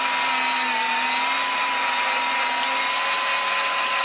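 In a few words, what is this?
angle grinder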